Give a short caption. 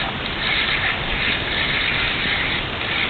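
Steady noise of wind and small choppy waves around a kayak on open water, with a few faint knocks.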